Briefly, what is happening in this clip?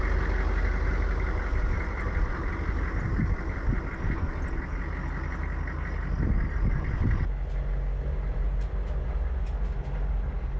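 Humvee's diesel engine and drivetrain running under way on a dirt track, heard from inside the cab.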